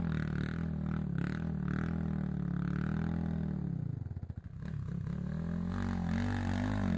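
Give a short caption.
Enduro dirt bike engine revving hard and unevenly under load on a steep muddy hill climb.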